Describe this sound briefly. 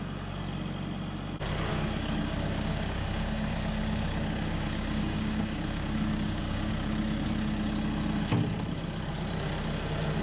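Kubota M6060 tractor's four-cylinder diesel engine running steadily.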